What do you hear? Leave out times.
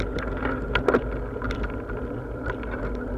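Ride noise of a bicycle on the move: a steady low rumble with a constant hum, broken by frequent sharp clicks and rattles.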